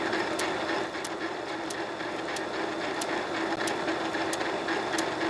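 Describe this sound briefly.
Film projector running.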